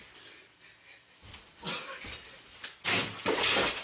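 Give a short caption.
Two men wrestling on a carpeted floor: scuffling and shuffling with heavy thuds of bodies landing. It starts quietly.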